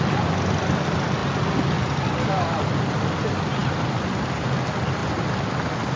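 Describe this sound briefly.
Several bumper boats running on a pool: a steady motor hum mixed with splashing water.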